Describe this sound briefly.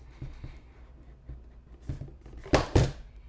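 Cardboard microphone box handled and opened: scattered knocks and scraping.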